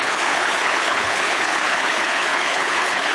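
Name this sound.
applause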